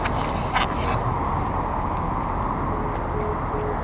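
Steady low rumble and hiss of parked diesel trucks at a lorry park, with a few light clicks in the first second.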